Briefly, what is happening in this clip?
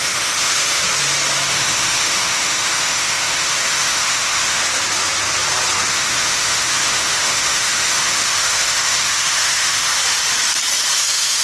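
Model train of a Tokyu 2000 series running on plastic track.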